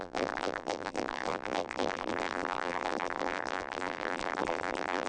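Applause: a few scattered claps that thicken within the first second into dense clapping from many hands.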